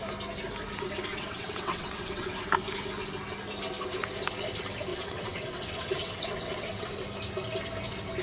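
Water trickling and dripping through a hydroponic system's PVC growing pipes over a steady low hum, with a few faint clicks.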